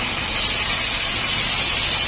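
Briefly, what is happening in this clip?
Sawmill band saw running steadily as it rips lengthwise through a teak log.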